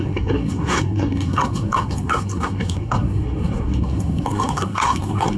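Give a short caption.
Chalk being bitten and chewed close to the microphone: many short dry crunches and crumbling crackles, coming in quick clusters, over a steady low hum.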